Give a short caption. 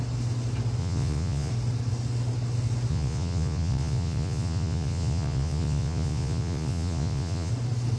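A steady low background hum with a faint hiss above it, unchanging throughout.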